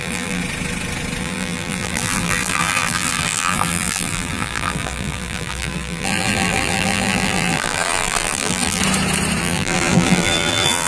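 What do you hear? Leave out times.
A car's engine runs at low speed while its tyre rolls over a series of objects: plastic cups, dry noodles and rubber toys. Sharp cracks and crunches come as they are crushed. The sound changes abruptly several times, where one short clip gives way to the next.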